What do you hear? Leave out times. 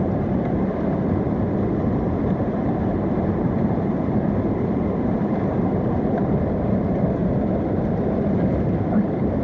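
Whitewater rushing loudly and steadily under a logjam, heard from right at the water's surface.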